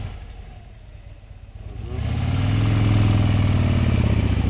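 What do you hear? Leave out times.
Harley-Davidson touring motorcycle's V-twin engine heard from the saddle, pulling hard with its pitch rising and falling several times.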